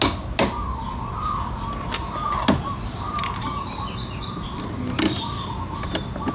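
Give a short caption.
Sharp metallic clicks and clinks of socket wrenches on a Yamaha Zuma 125 scooter's engine as the oil drain bolt is torqued and smaller bolts are tightened.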